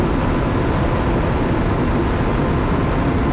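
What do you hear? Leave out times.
Motorcycle engine running at riding speed under heavy, steady wind noise, its pitch drifting slowly up and down with a few small steps.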